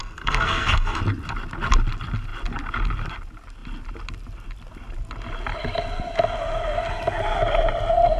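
Underwater sound: water noise with scattered clicks and knocks, then a quieter spell. From about five and a half seconds in comes a steady whine that grows louder, a boat's motor heard through the water.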